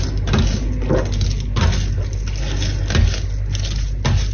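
Hands kneading olive-oiled pizza dough on a countertop: irregular soft squishes and knocks, roughly one a second, the firmest about three seconds in.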